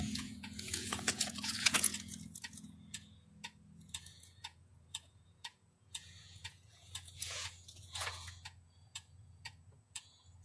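Even mechanical ticking, about two to three clicks a second, over a faint low hum, with a spell of rustling a little before the end.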